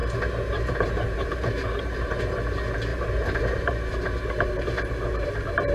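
Deutz-Fahr 5100G tractor's diesel engine running steadily, heard from inside the cab, with a few sharp clicks and rattles scattered through it.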